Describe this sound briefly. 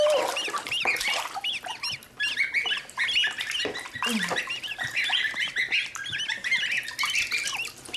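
Several two-week-old goslings peeping constantly, a rapid chorus of high, short calls, with splashing as they paddle in a plastic tub of shallow water.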